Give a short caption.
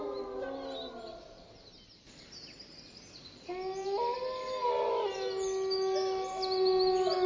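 Long, drawn-out howling from several animals at once, the pitches sliding slowly.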